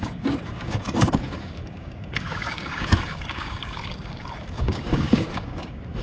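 Water splashing and sloshing, with scattered knocks and clatters.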